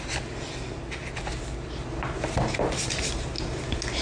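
Soft handling sounds of a softcover Moleskin notebook being slid into a leather notebook cover: faint rubbing and rustling of leather and paper, with a couple of light taps a little past halfway.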